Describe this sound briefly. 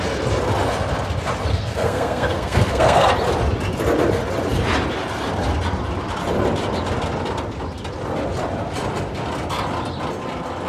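Tasrail container freight wagons rolling slowly past, their wheels and couplings clanking with occasional squeals as the train brakes to a stop.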